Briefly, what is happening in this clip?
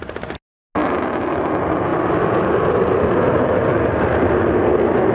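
Display aircraft's engine noise in flight, a loud steady roar.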